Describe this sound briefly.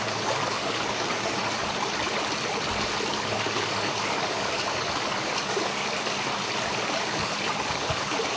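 Water trickling steadily into a garden pond.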